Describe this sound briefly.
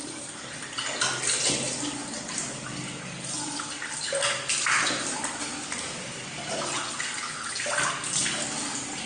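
Water splashing irregularly as a face is rinsed with cold water.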